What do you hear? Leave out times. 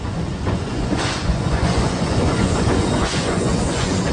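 Steam train running.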